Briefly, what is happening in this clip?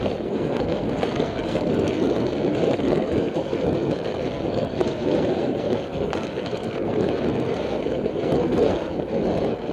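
Wind rushing over a helmet camera's microphone while a downhill mountain bike rolls fast down a dirt fire road. Under it, the tyres run over loose dirt and gravel, with scattered small clicks and rattles from the bike.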